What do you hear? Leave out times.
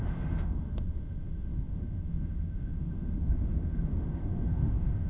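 Freight train cars rolling past, a steady low rumble from the wheels on the rails.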